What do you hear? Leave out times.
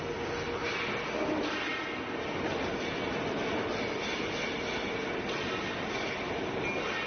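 Hidden-joint roof panel roll forming machine running, its steel forming rollers driven in a steady mechanical clatter with a constant hum and occasional clicks.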